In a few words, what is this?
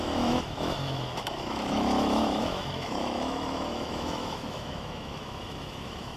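dirt bike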